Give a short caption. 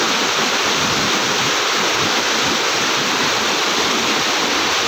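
Fast-flowing, silt-laden mountain river rushing over a rocky bed: a steady, unbroken rush of water.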